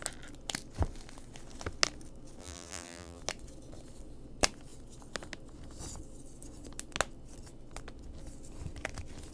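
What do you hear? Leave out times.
Blocks of gym chalk (magnesium carbonate) being squeezed and crumbled between the fingers.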